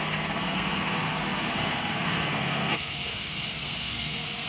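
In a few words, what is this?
power tool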